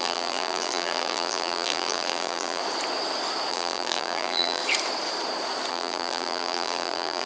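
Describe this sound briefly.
Steady, high-pitched drone of calling insects over an even background hum of outdoor ambience, with a few faint short chirps.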